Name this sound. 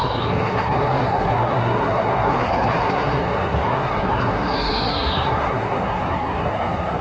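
bird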